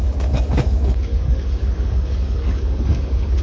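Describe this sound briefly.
Steady low rumble inside a standing Amtrak passenger car, with scattered knocks and thuds as suitcases are lifted and pushed into the overhead luggage racks.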